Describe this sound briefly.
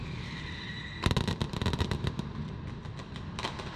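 Mascletà firecrackers going off in a rapid, unbroken barrage of loud bangs.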